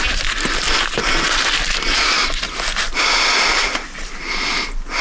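A hiker breathing hard close to the microphone while scrambling, a noisy breath surging about once a second, with a couple of sharp clicks in the first second or so.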